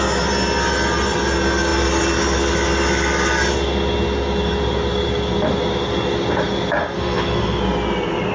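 Table saw ripping a padauk board: the blade's cutting noise over the steady motor whine, ending about three and a half seconds in. The saw then runs free, with a few knocks as the cut pieces are handled. Near the end the whine starts to fall in pitch as the motor winds down.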